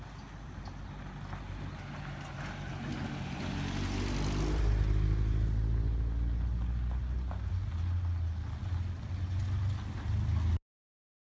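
Pickup truck driving slowly toward the microphone over a rough, potholed street, its engine growing louder as it nears and loudest about four and a half to five and a half seconds in, with tyre noise on the broken surface. The sound cuts off suddenly near the end.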